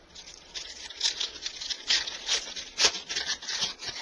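Baseball card pack wrapper crinkling and tearing as a pack is opened by hand. The crackling rustle grows busy and loud from about a second in.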